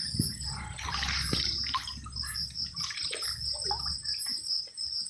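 Shallow stream water sloshing and trickling in small irregular splashes, as someone wades and moves his hands through the water, with a steady high-pitched whine above it.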